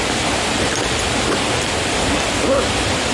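A nylon sling pack being handled, with a few faint, light clicks and rustles as its zippers and pockets are worked, over a steady background hiss.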